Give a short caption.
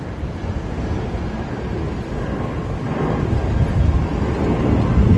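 Jet noise from an Airbus A319's two IAE V2500 turbofan engines as the airliner flies overhead.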